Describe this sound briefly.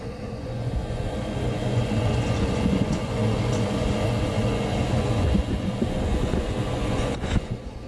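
Amana 97% gas furnace's draft inducer motor starting up on a call for heat, the first stage of the ignition sequence.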